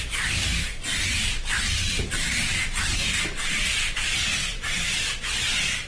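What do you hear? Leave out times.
Sticky lint roller rolled back and forth over a cloth table cover.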